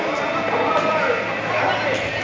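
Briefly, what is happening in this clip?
Crowd chatter in a hall.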